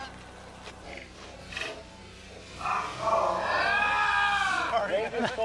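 Excited shouting and yelling from several people, quiet at first and breaking out loudly about two and a half seconds in, with short whooping cries near the end.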